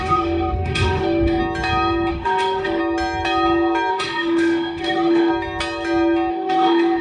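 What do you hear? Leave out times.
Three small bronze church bells swinging in an open bell-gable, ringing together in a continuous peal.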